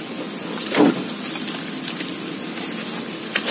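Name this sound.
knocks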